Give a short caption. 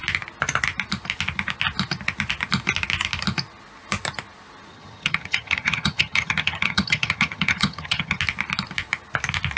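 Typing on a Velocifire CKW80 mechanical keyboard built with Lilac switches, a gasket-mounted FR4 plate, PE switch foam, Poron inserts, OWL V3 stabilizers and PBTfans keycaps. The keystrokes come in rapid runs.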